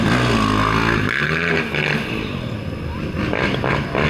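Race quad (ATV) engine revving hard as it accelerates past, loudest about one and a half seconds in, its pitch dropping as it goes by and then fading.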